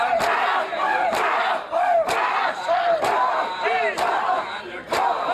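Crowd of men doing matam: bare hands slapping bare chests in unison, a sharp slap just under once a second, under loud massed shouting and chanting.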